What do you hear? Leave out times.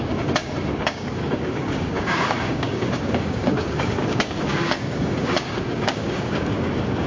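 Freight cars rolling past at speed, their steel wheels clacking over the rail joints in a steady stream of knocks and rattles, with a few brief high squeals from the wheels.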